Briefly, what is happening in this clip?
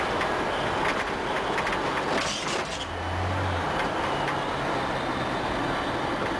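Vehicle engine droning at a steady speed under loud road and wind noise inside the cab.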